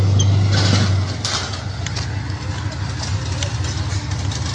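Heavy engine running with a low, pulsing rumble. A steadier low hum sits under it for the first second or so, and a few faint sharp clicks come through on top.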